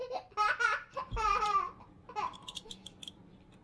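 A voice laughing and babbling for the first two seconds or so, then a few quick, sharp metallic clicks about three seconds in from a toy handcuff's ratchet being worked.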